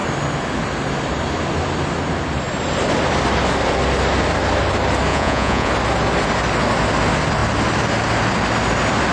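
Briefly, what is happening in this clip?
Steady city road traffic noise, with no distinct events.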